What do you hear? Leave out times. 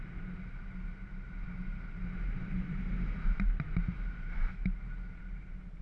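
Mountain bike descending a dirt-and-gravel trail, heard from a helmet-mounted camera: tyres on the dirt and the bike and camera mount rattling over bumps, over a steady low rumble.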